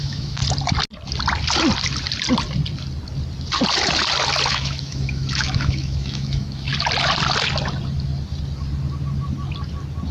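Shallow muddy water splashing and sloshing as hands grope inside a bamboo plunge basket pressed into a flooded rice field, in separate bursts a few seconds apart, the loudest near the start.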